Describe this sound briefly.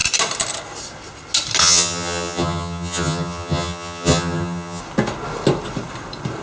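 Irregular small clicks, ticks and short scrapes as a thin pry tool and fingers work the antenna part loose from the plastic rear frame of an LG K8 smartphone.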